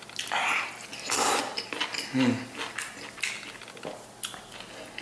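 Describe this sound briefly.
A man noisily slurping noodles from spicy beef soup, sucking them up off chopsticks. There are about five loud slurps.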